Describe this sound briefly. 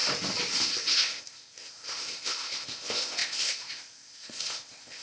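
A kitten scrambling and scratching around and inside a small box on a tiled floor.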